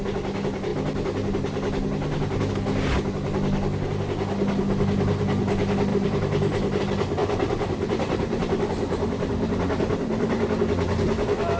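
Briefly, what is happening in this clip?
Train running: a steady engine drone with rail and wheel noise and a constant hum, unchanging throughout.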